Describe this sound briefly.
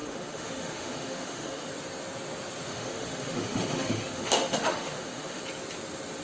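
A steady mechanical hum and rumble with a steady tone in it, over which metal parts and tools clink as they are handled.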